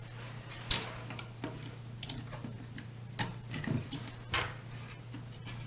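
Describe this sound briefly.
Mechanical keyboard switches being pressed key after key in irregular clicks and clacks over a steady low hum: a freshly built split keyboard being tested.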